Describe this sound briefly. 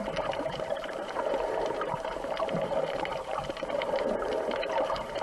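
Underwater sound picked up by a camera in its waterproof housing: muffled water noise with faint crackling clicks throughout, over a steady hum.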